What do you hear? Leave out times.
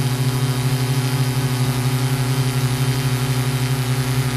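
American Drones 'Eagle' hexacopter's electric motors and propellers humming steadily in flight: a strong low tone with several higher overtones.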